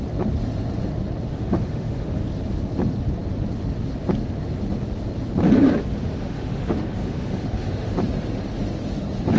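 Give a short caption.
Inside a car driving on a wet road in rain.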